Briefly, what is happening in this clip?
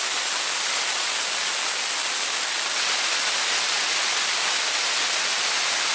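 Orenda 10 turbojet running.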